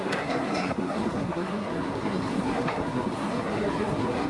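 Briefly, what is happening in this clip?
Fishing boat's engine running with a steady drone, with scattered knocks and clatter of gear on deck.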